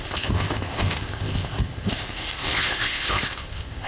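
Plastic toys and bagged items clattering and crinkling as a hand rummages through a cardboard box of toys. There are a few sharp knocks about half a second and a second in, then a longer crinkly rustle.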